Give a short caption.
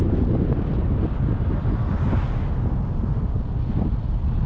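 Steady road and wind noise from a car driving, with wind buffeting the microphone. A few brief rushing swells rise and fall over it.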